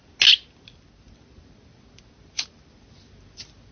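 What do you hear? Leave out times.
Slightly rippy slime being worked out of a small plastic cup and stretched by hand.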